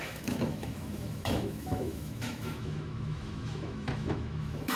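Kitchen clatter: a few sharp knocks and clinks of dishes and a steel rice bowl on a stainless steel counter, the loudest near the end, over a steady low hum.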